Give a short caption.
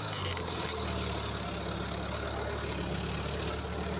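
Heavy diesel engine of a construction machine running steadily under load, its low drone shifting in pitch a few times.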